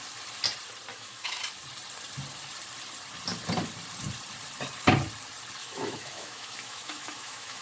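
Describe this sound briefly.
Seasoned ground beef sizzling in a nonstick frying pan, a steady hiss. Scattered taps and knocks come through it.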